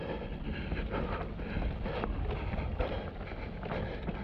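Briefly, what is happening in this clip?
Mountain bike riding down a rough, rocky trail: tyres rolling over rock with constant rattling and frequent sharp knocks from the bike, over a low rumble of wind on the microphone.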